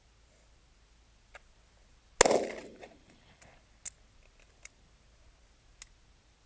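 A single shot from a Ruger SR40C .40-calibre compact pistol about two seconds in, sharp and echoing briefly, then a few light metallic clicks from the pistol as it fails to fire, the primer not being struck.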